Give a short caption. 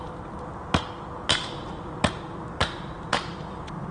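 Husqvarna hatchet chopping the limbs off a thin wooden pole.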